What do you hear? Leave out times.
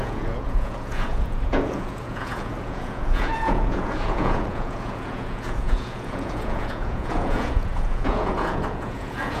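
Steady low drone from the engines of the tug pushing a passing Great Lakes barge, with gusts of wind on the microphone and indistinct voices.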